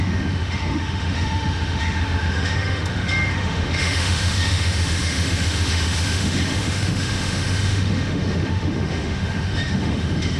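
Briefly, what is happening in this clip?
Approaching GE diesel-electric freight locomotives running under power with a steady low drone.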